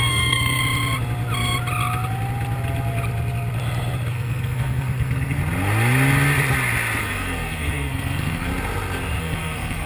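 A 2012 Polaris Pro-RMK snowmobile's two-stroke engine, built as an Indy Dan long-rod motor, running steadily while climbing through powder. About five and a half seconds in, the pitch rises and then falls once as the throttle is opened and eased off.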